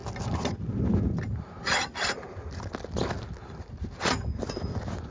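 Camper-trailer awning legs being shortened and handled: rubbing and scraping of the poles and canvas, with several sharp clicks, the loudest a little under four and a half seconds in.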